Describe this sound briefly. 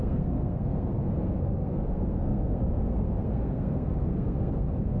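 Steady drone of engine and road noise inside the cab of a 2007 Dodge Ram 3500 pickup with a turbo Cummins diesel, driving on the road.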